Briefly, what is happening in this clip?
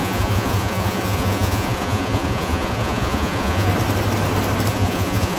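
Arc welding on steel plate: the steady crackle of the arc with the welding machine's low hum.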